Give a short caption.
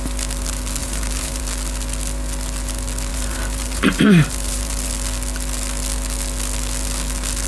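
Steady electrical mains hum.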